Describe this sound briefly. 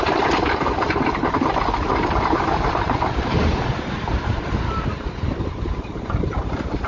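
Shacman dump truck's diesel engine running steadily while the tipper bed is raised and the load of dirt and rocks slides out, with a rushing clatter of falling rock and several sharp knocks.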